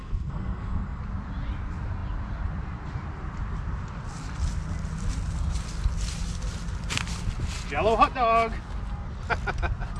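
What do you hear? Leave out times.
Wind buffeting the microphone in a steady low rumble.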